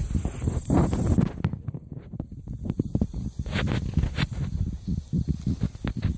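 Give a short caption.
Irregular rustling and crackling in grass and dry fallen leaves, with a low rumble of wind or handling on a phone microphone.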